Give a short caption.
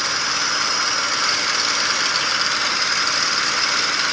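P-51D Mustang's Packard Merlin V-12 engine running steadily in flight, heard from inside the cockpit together with the rush of air over the canopy.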